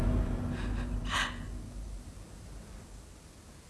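A woman's short, sharp gasp about one and a half seconds in, with a fainter breath just before it, over a low rumble that dies away.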